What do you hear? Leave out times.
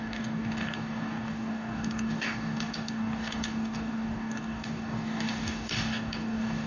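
Small sharp clicks and taps of tools and parts being handled while a Samsung Galaxy Note 4 smartphone is taken apart. They come irregularly.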